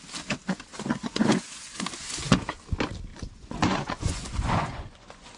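Irregular footsteps and rustling of dry grass and brush as someone pushes through tall vegetation, with a few louder swishes and knocks.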